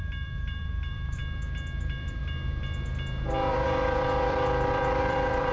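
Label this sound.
train horn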